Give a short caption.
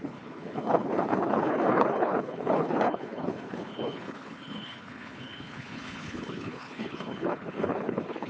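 Open coal wagons rolling slowly past during shunting.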